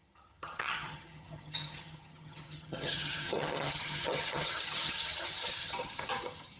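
A wooden spoon stirring a tomato-onion masala frying in oil in a stainless steel pot, with sizzling and a few knocks of the spoon against the pot. It starts about half a second in, and the sizzle thickens about halfway through.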